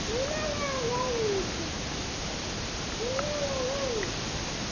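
Two faint cat meows a couple of seconds apart, each about a second long, rising and then falling in pitch.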